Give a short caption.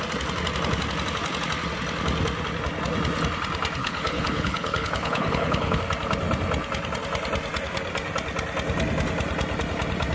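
Kubota tractor's diesel engine running steadily under load while plowing.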